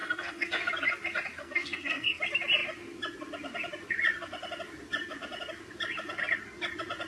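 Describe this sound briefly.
A flock of see-see partridges calling continually: a busy chatter of short, high calls.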